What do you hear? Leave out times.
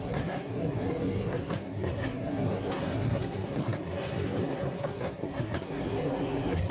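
Diesel-hauled passenger train: a low engine hum as the locomotive approaches.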